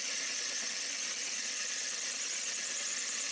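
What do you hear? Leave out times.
Clausing metal lathe running while a 15/32-inch twist drill in the tailstock chuck is fed into a spinning brass bushing: a steady, high-pitched hiss of the drill cutting brass over the hum of the machine.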